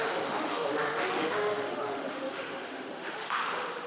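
Table tennis balls clicking in irregular single bounces over background voices and chatter.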